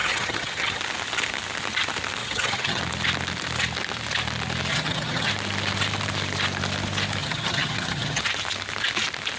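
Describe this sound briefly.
Steady rain pattering, a dense run of fine drops.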